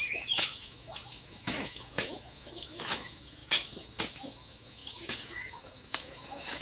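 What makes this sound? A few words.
insects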